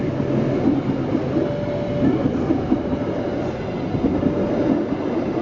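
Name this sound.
train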